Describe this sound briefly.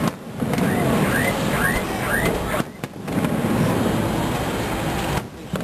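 Aerial fireworks display: shell bursts over a murmuring crowd.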